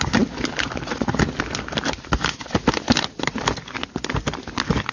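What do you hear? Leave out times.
Crinkling and rustling of a paper freeze-dried meal pouch being opened and handled.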